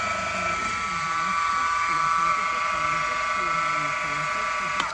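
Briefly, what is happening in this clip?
Milling machine spindle running with an end mill cutting a carbon-fibre block: a steady whine made of several held tones.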